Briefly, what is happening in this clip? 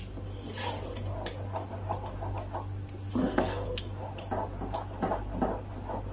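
Wooden spoon scraping and knocking against a metal cooking pot as it stirs a thick, sticky kabisa mixture of flour and milk, in irregular scrapes and taps. A steady low hum runs underneath.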